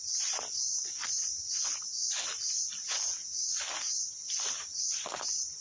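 Crickets chirring in a steady, high-pitched chorus that pulses about twice a second, with footsteps crunching on dry leaf litter every half second or so, one louder crunch about five seconds in.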